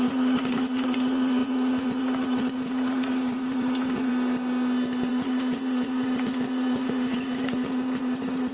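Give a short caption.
Electric hot-air popcorn maker running: its fan motor hums steadily, and over it comes a run of light clicks from kernels popping and being blown out of the chute.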